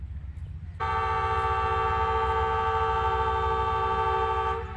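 Horn of an approaching ZCU-30 diesel locomotive: one long, loud multi-note blast starting about a second in, followed by a short blast near the end.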